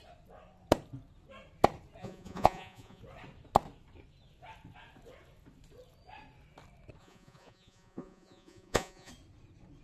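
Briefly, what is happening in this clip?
A large broad-bladed knife chopping raw chicken pieces on a wooden block: about a dozen sharp chops at irregular gaps, with longer pauses in between.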